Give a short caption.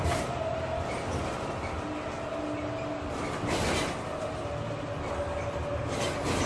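Irisbus Citelis 12 city bus with an Iveco Cursor 8 engine and Voith automatic gearbox under way, heard from inside the passenger cabin.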